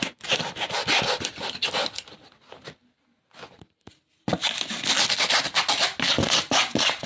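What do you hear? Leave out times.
Fabric ballet flat being scraped hard against rough surfaces in fast back-and-forth strokes, a rasping, sawing scrape that wears down the shoe. The scraping stops dead for short silences a few times.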